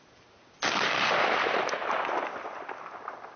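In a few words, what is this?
rifle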